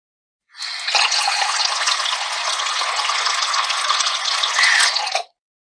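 Water running from a sink tap: a steady splashing stream that starts just under a second in and is shut off abruptly near the end, after about five seconds.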